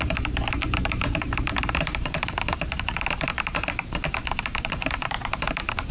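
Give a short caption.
Continuous typing on a Rama Works Kara mechanical keyboard with its case dampener installed, KTT Peach linear switches lubed with Krytox 205g0, C3 Equalz stabilizers and PBT keycaps: a steady, irregular stream of keystroke clacks.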